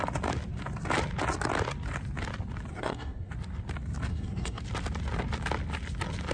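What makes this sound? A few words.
flag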